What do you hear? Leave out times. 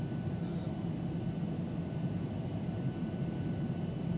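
Cabin noise of a jet airliner in flight, heard from a window seat: the turbofan engines and rushing air make an even, unbroken drone. A steady low hum sits under it, with faint thin whines higher up.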